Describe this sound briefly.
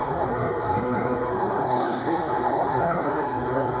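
Steady droning machinery noise with a constant hum, the pump and air-handling noise of an indoor pool room.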